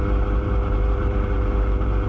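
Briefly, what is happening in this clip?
A vehicle's motor running steadily while travelling along a road, its pitch rising slowly, over heavy wind rumble on the microphone.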